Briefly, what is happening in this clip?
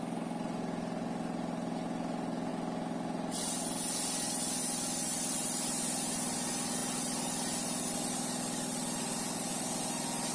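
A stationary diesel engine runs steadily, driving a homemade table circular saw as its blade rips through a large timber.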